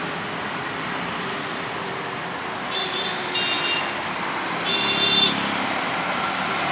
Pandit Bhagwan Sahay Vats Vitthi, Aviation Colony, INA Colony, New Delhi, Delhi, India - 17 Its safer, they say
Typical symphony of horns in a everyday traffic. Supposedly "it is safer", to announce your presence with a horn.
13 February 2016, 12:16